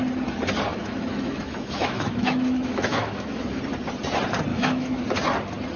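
ZK-5540C moon cake box making machine running: steady mechanical clatter with repeated sharp clicks, and a short low hum that returns about every two and a half seconds.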